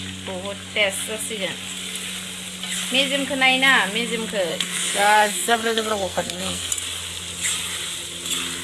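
Meat pieces and ground spices sizzling in hot oil in a steel wok as a steel spatula stirs and tosses them. Several wavering, squealing pitched sounds ride over the sizzle in the middle.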